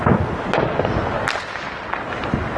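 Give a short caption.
Fireworks exploding: about five sharp bangs at uneven intervals over a steady background noise.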